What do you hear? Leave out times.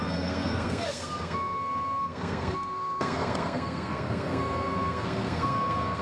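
Wirtgen W250i cold milling machine running under load, its drum grinding up old asphalt while the conveyor drops the millings into a dump truck bed. A backup alarm beeps steadily through the later part.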